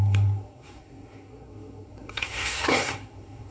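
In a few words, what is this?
kitchen knife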